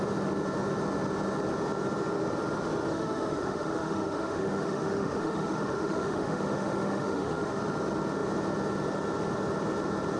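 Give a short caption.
Aeroprakt A22LS ultralight's propeller engine running steadily in cruise, heard inside the open cockpit.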